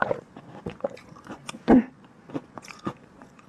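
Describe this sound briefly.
Close-miked chewing and mouth sounds of a person eating Oreo-crumb chocolate cream cake: wet smacks and irregular sharp clicks.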